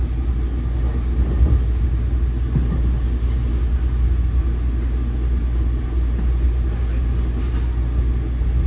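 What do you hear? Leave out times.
Inside a moving NJ Transit Multilevel passenger coach: a steady low rumble of the wheels on the rails.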